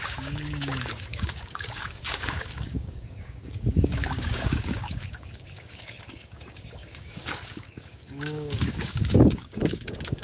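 Hands sloshing and splashing in shallow muddy water while groping for fish, ending in a loud burst of splashing near the end as a catfish is lifted out thrashing.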